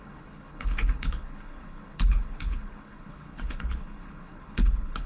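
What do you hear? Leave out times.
Typing on a computer keyboard in short bursts of a few keystrokes, with pauses between, as numbers are keyed in one at a time.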